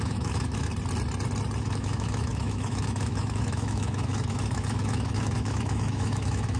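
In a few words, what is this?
car engine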